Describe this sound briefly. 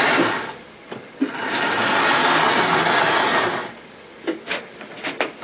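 Triang model diesel locomotive running on the track.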